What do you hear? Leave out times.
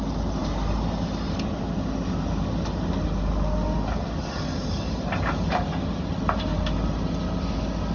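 JCB backhoe loader's diesel engine running steadily as the backhoe digs into the hillside, with a few sharp knocks from the bucket and arm at irregular moments.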